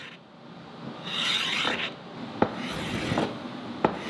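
Aluminum block rubbed back and forth by hand on abrasive grinding paper on a flat plate, a gritty scraping in slow strokes about a second long, with a few light clicks between strokes. The ends are being hand-finished after belt grinding.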